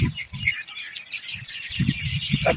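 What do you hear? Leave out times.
A chorus of small birds chirping and twittering continuously in a rural field.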